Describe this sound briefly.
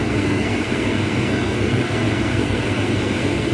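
Daewoo DWD-FT1013 front-loading washing machine spinning an unbalanced load in test mode, the drum speeding up from roughly 300 to 500 rpm.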